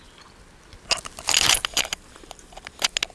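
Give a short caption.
Close-miked eating of ramen noodle soup: chewing and mouth sounds.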